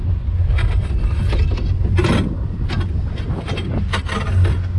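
Wind buffeting the microphone of a camera riding a moving chairlift: a steady low rumble, with scattered clicks and knocks, one louder about two seconds in.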